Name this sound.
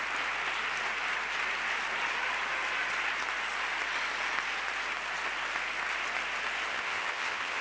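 applause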